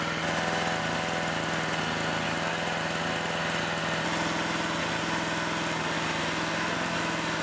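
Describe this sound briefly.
Yamaha ET900 portable generator pull-started with its recoil starter: a few ragged pulls and sputters.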